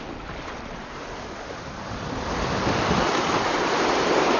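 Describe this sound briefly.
Ocean surf.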